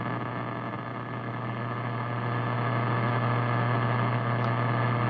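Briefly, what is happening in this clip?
Power-line RFI from arcing lightning arresters, heard as steady buzzing static from a Yaesu transceiver on 6 meters.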